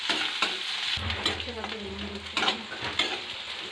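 Sliced onions, green chillies, garlic and ginger sizzling in hot oil in a kadhai while a spatula stirs them, knocking and scraping against the pan several times.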